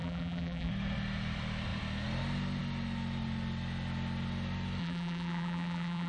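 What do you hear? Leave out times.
Honda 3813 riding lawn mower's engine running steadily, its pitch rising and falling a little as the mower is driven, the machine running again after repairs on a mower bought not running.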